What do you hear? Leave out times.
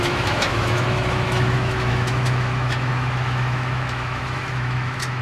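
Zetor Forterra 115 tractor's turbocharged diesel engine working steadily under load while pulling a cultivator across the field.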